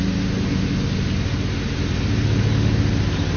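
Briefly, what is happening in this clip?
Steady low rumble of a motor vehicle engine, swelling a little now and then.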